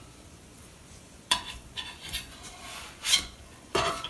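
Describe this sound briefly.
A spatula tapping and scraping on a plate as it slides under a pancake: a scatter of light clicks and short scrapes.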